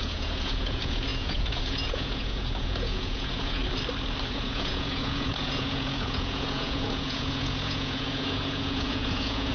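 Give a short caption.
Fire-service four-wheel-drive vehicle driving slowly over a rough dirt trail: the cab rattles and knocks over the bumps, many short clicks.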